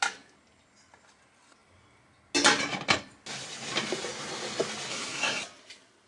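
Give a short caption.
Pots and dishes being handled in a kitchen while food is set up to steam: a light clink.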